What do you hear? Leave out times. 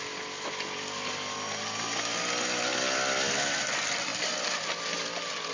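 Small supermoto motorcycle engine pulling away under load.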